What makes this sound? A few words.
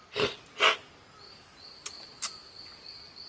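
insect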